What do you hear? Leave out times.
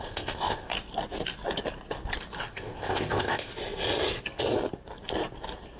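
Close-up eating sounds: a metal spoon scraping marrow out of braised beef bones, with wet chewing, many small clicks and crackles, and a few louder, longer smacks.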